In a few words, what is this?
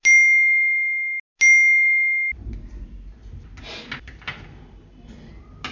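ding tone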